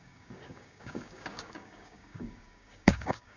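Footsteps and small handling noises as someone climbs into a pickup's cab, with two sharp knocks about half a second apart near the end.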